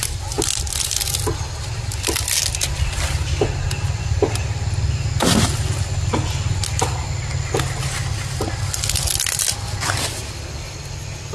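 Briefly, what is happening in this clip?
White radishes being handled by hand as they are harvested: rustling and tearing of roots and leafy tops.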